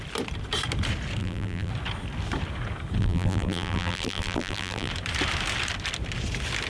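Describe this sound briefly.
Splashing steps wading through shallow water while a wooden canoe is hauled ashore, with wind on the microphone.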